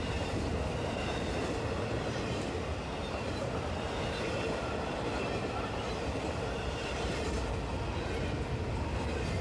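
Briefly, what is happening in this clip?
Double-stack intermodal freight train rolling past close by.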